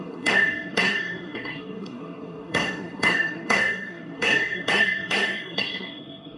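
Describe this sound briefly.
Hand hammer striking a red-hot railroad spike on an anvil.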